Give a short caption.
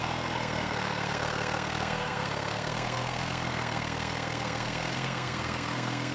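Four-wheeler (ATV) engine running steadily, its pitch drifting up and down a little as the engine speed changes.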